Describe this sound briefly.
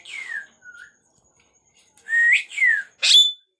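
Ring-necked parakeet whistling a repeated phrase.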